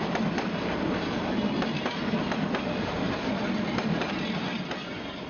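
Passenger train coaches passing at close range: a steady rumble of wheels on rails with sharp clicks now and then as the wheels cross rail joints. The sound fades out near the end.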